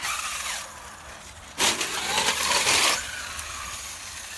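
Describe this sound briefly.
Radio-controlled car driving on dirt: its motor whines in pitch sweeps that rise and fall as the throttle is worked, with a rush of tyre and dirt noise.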